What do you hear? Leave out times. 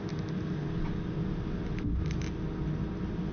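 A steady low mechanical hum with several fixed pitches.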